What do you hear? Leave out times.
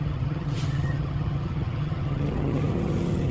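A motor vehicle engine running over a steady low rumble.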